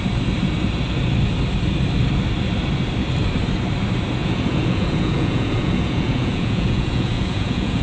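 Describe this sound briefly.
Steady road and engine rumble heard inside a moving car's cabin.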